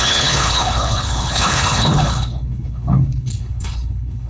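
Cordless drill driving a 12 mm socket to back out a bolt on a tractor's transmission, running for about two and a half seconds with a wavering whine, followed by a few light clicks.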